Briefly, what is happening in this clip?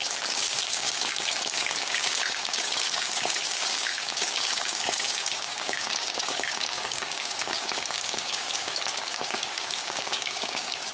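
Potato-starch-coated chicken wings deep-frying in 180 °C oil.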